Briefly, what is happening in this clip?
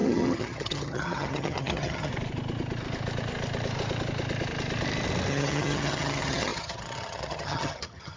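Dirt bike engines running on a wooded enduro trail: first several bikes idling and blipping together.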